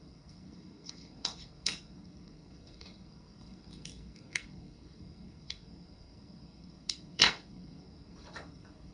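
Scattered light plastic clicks and taps from fingers handling an action camera's clear plastic waterproof housing, with one louder click late on, over a faint steady high whine.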